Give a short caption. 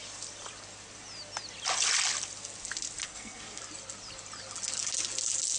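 African elephant drinking from a swimming pool: short splashy bursts as its trunk draws water.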